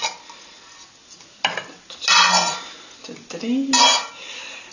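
Cooked steaks being lifted out of a frying pan and set down on a wooden chopping board, with a few clatters and scrapes of the pan, the loudest about two seconds in and again about four seconds in.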